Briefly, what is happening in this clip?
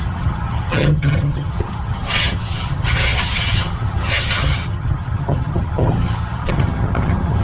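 Pots and utensils handled on a stainless steel camp stove: a run of knocks, clinks and scrapes, over a steady low rumble.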